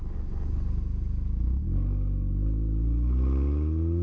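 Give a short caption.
Exhaust and engine of a 2005 Mini Cooper S R53, its supercharged 1.6-litre four-cylinder fitted with an Alta cat-back exhaust, Alta intake and Alta 17% supercharger pulley, heard from beside the tailpipe while driving.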